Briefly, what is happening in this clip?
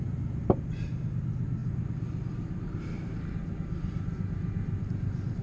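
A steady low hum.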